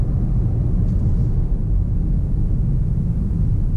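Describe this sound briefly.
Honda Clarity accelerating hard from a standstill, heard from inside the cabin.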